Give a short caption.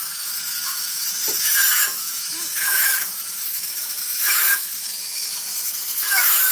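Angle grinder cutting off excess steel from the enclosure door.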